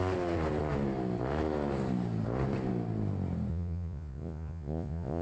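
Yamaha R15M's single-cylinder engine through a loud aftermarket full exhaust, ridden at low speed with the throttle worked up and down. The pitch falls, rises twice, then gives several short revs near the end.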